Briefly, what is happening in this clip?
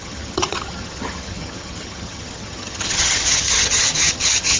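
Thin wooden skewer being pushed through brittle freeze-dried strawberries, which give a dense run of rapid, dry, crisp crackles as they are pierced and handled in gloved fingers.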